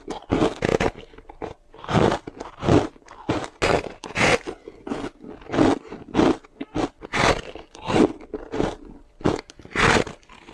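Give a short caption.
Hard frozen matcha ice being bitten and chewed.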